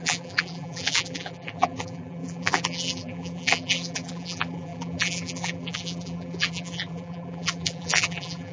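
Small irregular clicks and crackles of 3D-printed plastic support material being snapped and picked off a printed part by hand, the sharpest snap near the end, over a faint steady low hum.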